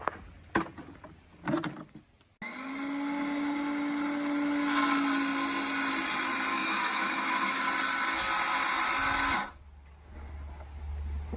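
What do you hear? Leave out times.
Cordless circular saw cutting the corner out of a wooden drawer: a few knocks as the drawer is handled.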